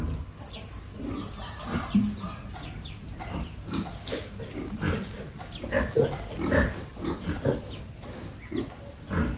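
Pigs grunting: short, irregular grunts coming in quick runs, loudest around five and a half to six and a half seconds in.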